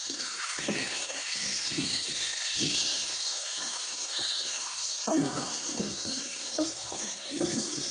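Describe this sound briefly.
Chopped tomatoes sizzling in hot oil in a metal kadai with shallots, garlic and chillies, while a steel spoon scrapes and knocks against the pan as they are stirred.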